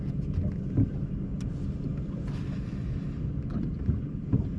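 Steady low rumble of wind and water around a boat on open water, with a few faint clicks.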